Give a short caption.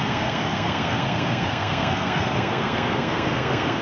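Steady rushing of a fast mountain river's white-water rapids over boulders.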